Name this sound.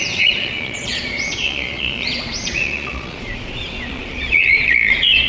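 bird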